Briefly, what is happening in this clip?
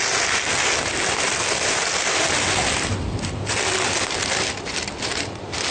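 Dry leaves crunching and crackling under the tyres of an Axial SCX10.2 scale RC crawler as it climbs through leaf litter.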